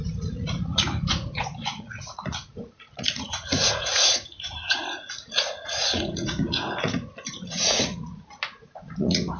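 Close-miked chewing of a mouthful of food, with frequent wet smacking and clicking mouth sounds.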